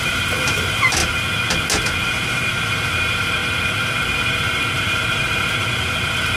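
Steady whirring hum of a kitchen stove's exhaust fan, with two short clicks about a second and a half and two seconds in, the second louder.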